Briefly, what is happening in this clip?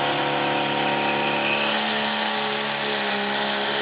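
Diesel pickup trucks at full throttle pulling a weight-transfer sled.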